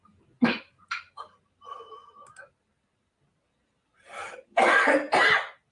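A man coughing: a single short cough about a second in, then two hard coughs close together near the end.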